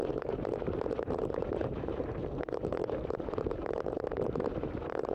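Bicycle tyres rolling over a packed dirt and gravel path: a steady low rumble with many small irregular clicks and rattles.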